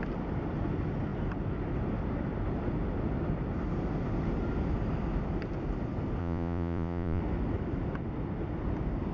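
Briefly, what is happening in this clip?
NYC Subway 1 train's R62A cars running on the elevated steel structure.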